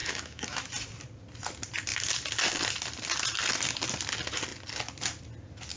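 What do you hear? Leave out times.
Shiny foil wrappers of Panini Select trading-card packs being torn open and crinkled by hand, in repeated bursts of crackling with brief quiet gaps between.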